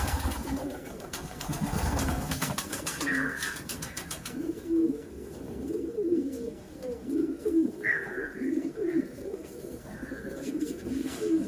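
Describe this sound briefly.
Pigeons cooing over and over in short arched calls.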